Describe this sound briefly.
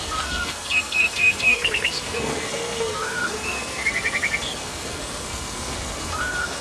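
Birds calling over a steady hiss of rushing water.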